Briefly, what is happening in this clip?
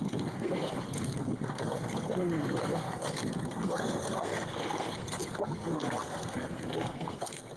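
Lake water lapping, trickling and dripping around a kayak's hull, with frequent small splashes, plinks and knocks.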